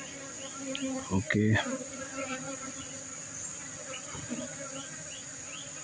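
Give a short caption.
Insects droning steadily in one high, even tone in the forest, with faint chirps over it.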